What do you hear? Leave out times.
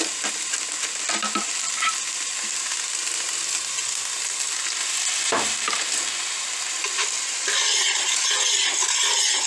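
A metal spoon stirs and scrapes chicken taco filling in a stainless skillet, clinking against the pan over a steady sizzle of frying.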